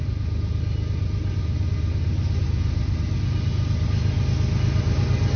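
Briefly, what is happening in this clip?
Union Pacific diesel locomotives hauling a double-stack container train pass close by.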